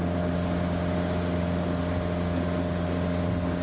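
Motorboat engine running at a steady, even speed while towing a water skier, a constant hum over the rush of its wake.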